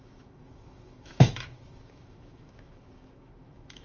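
A single sharp knock about one and a half seconds in, against quiet room tone.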